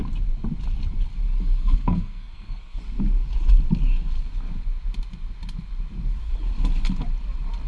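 Canoe being hauled up over a beaver dam: irregular knocks and scrapes of sticks and branches against the hull, over a steady low rumble.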